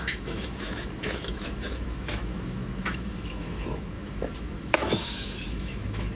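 Close-up eating sounds of someone chewing braised pork knuckle: scattered wet clicks and smacks of mouth and fingers on the meat, over a steady low hum.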